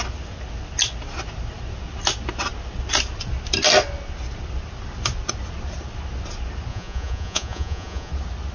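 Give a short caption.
Scattered sharp clicks and taps of small hand tools against a laptop's battery and case while the battery's adhesive strips are pried up.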